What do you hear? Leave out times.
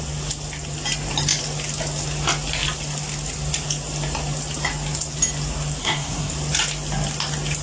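Fish frying in hot oil in a pan: a steady sizzle with frequent sharp pops and crackles of spattering oil.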